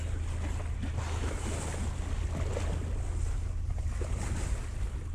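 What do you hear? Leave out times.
Boat motor running with a steady low hum, under wind buffeting the microphone and water rushing and splashing past the hull.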